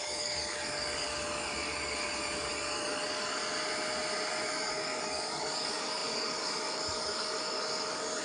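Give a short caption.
Wet-and-dry vacuum running steadily, its hose sucking standing water out of a rusted steel boat compartment.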